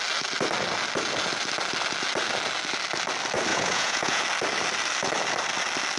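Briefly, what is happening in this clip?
Aerial display fireworks going off in a dense barrage.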